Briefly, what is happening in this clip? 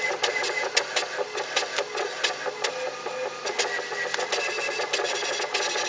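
HP Envy Photo 6255 inkjet printer printing its cartridge alignment page.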